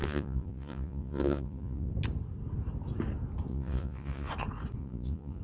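Crisp, squeaky crunching bites into soft freezer frost: about seven short crunches, the loudest about a second in.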